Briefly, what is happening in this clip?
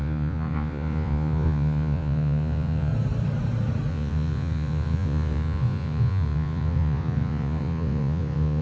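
Case CX350B excavator's diesel engine running steadily while its hydraulic boom, arm and bucket are worked, with a few sharp knocks along the way.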